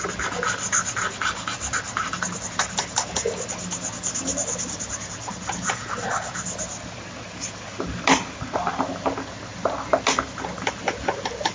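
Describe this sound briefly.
Pencil shading on sketchbook paper: faint, fast, scratchy strokes in long runs.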